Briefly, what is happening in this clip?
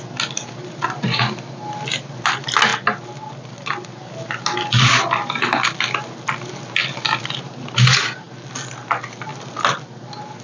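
Bare hands squeezing and crushing dyed gym chalk, chunks and powder crumbling between the fingers: irregular crunching and crackling.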